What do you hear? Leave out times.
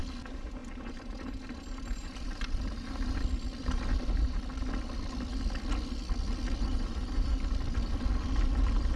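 Mountain bike riding down a rough downhill trail: a steady low rumble of wind and tyres on the camera, with a continuous hum and rattle of the bike throughout.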